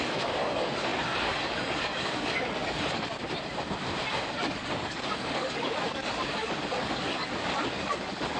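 Train running along the line, heard from inside a 50-series passenger coach hauled by steam locomotive C12 66: a steady rolling rumble of wheels on rail with a dense, rapid clatter.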